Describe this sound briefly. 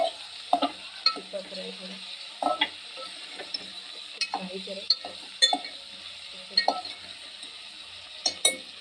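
Chicken pieces frying in hot mustard oil in a metal pot, a steady sizzle, with a spoon scraping and clinking against the pot as the meat is stirred.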